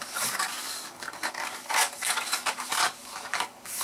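Red cardstock gift box being closed and handled on a craft mat: card rubbing and sliding against card in a series of short scrapes, the clearest about halfway through and again near three seconds in.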